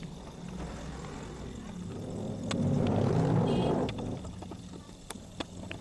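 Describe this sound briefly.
Wet slate pieces clicking and clacking against each other as hands sort them in water in a steel basin.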